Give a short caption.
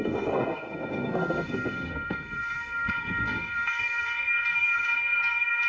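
Railroad grade-crossing bell ringing continuously as a steady ringing tone while the crossing signals stay active for a stopped freight train. Under it are irregular gusts of low rumble from wind on the microphone.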